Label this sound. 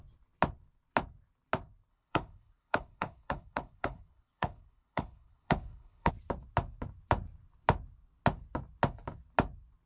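frame drum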